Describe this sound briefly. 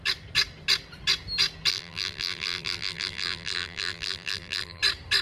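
Male helmeted guineafowl calling.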